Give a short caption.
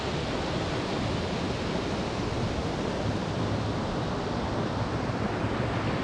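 Waterfall pouring into a rock pool: a steady, unbroken rush of falling water.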